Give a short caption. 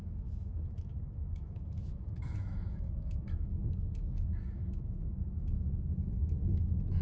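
Car driving, heard from inside the cabin.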